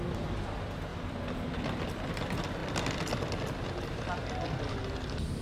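Street ambience: a steady rumble of traffic, with a few faint clicks about one and a half to two and a half seconds in.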